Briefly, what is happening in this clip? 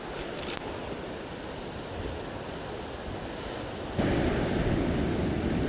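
Sea waves washing against the rocks, with wind buffeting the microphone.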